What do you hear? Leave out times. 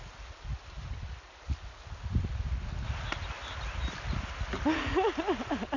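Wind rumbling on the microphone over the rush and splash of a meltwater river being waded.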